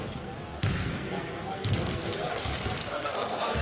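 A basketball being dribbled on a hardwood court: several bounces about a second apart.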